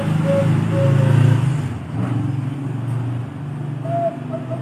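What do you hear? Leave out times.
Zebra dove (Bangkok-strain perkutut) cooing in runs of short, quick coo notes.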